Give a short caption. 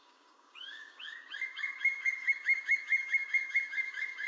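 Black woodpecker calling.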